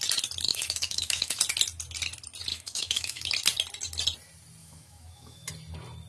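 Hot oil crackling and sputtering as a burger bun fries in a kadhai. The crackle drops away sharply about four seconds in, and a single click follows a little later.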